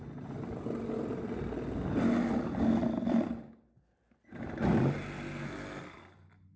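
Compact cordless reciprocating saw running, its blade sawing through the seam of a cardboard box. It runs for about four seconds, stops briefly, then runs again for about two seconds.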